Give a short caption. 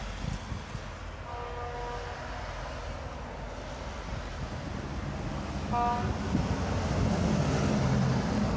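Road traffic running past, with three short vehicle horn toots.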